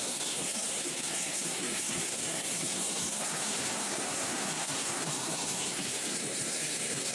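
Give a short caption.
Small mountain stream cascading over rocks: a steady rush of white water.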